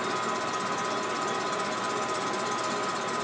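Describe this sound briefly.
Small metal lathe running steadily while machining an aftermarket Stihl MS 660 chainsaw cylinder held in its chuck, with a steady high whine over the machine noise.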